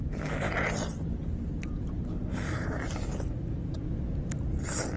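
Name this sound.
eating orange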